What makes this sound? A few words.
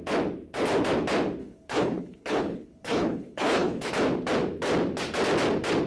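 rifle gunfire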